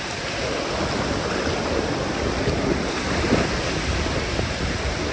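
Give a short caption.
Surf washing onto a beach: a steady, even rushing of waves.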